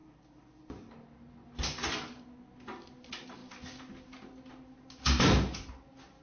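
A wooden door being opened and shut, with clicks from the handle and latch and the loudest thud late on as the door closes.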